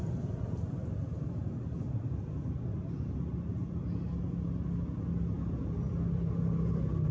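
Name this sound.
road traffic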